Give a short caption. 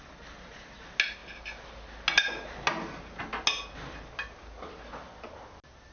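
A metal ladle clinking and knocking against a nonstick frying pan and a porcelain plate as braised chicken pieces are served out.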